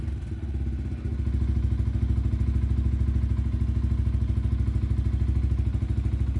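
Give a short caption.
Yamaha Sniper 155's single-cylinder four-stroke engine idling through an aftermarket replica Pro GP-type exhaust, blipped in short free revs that rise and drop back to idle.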